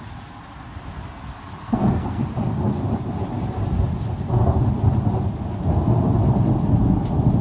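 Thunder rumbling in a thunderstorm: it breaks in suddenly about one and a half seconds in, swells again midway and keeps rolling, over steady rain.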